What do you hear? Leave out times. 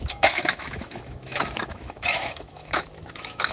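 Pickaxe and long-handled hand tools striking and scraping through loose stone rubble: irregular sharp knocks, with broken stones clinking and clattering.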